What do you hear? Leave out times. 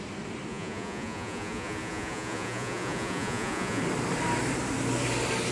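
Street traffic: a vehicle passing.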